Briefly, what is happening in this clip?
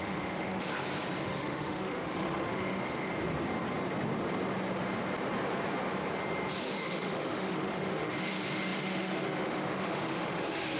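Forging-line machinery running with a loud, steady hum.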